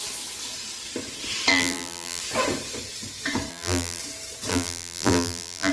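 Onion, tomato and spice masala sizzling in a stainless-steel pot while a wooden spatula stirs and scrapes through it. The spatula knocks against the pot roughly every half second to a second, the steel ringing briefly after some knocks, and the sound cuts off abruptly just before the end.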